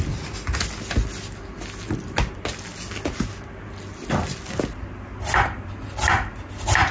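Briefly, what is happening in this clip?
Kitchen knife slicing an onion on a wooden cutting board.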